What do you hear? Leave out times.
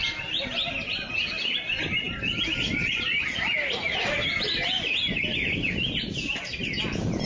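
Many caged cucak ijo (greater green leafbirds) singing at once: a dense, overlapping chorus of rapid high chirps and whistles.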